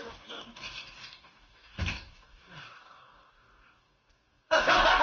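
A door is pulled shut with a knock about two seconds in. Near the end comes a sudden, very loud burst of laughter lasting about a second and a half.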